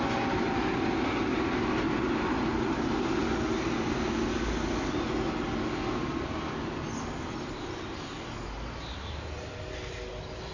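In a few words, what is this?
train horn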